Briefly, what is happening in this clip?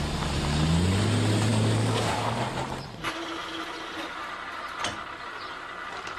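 A mail delivery truck driving by.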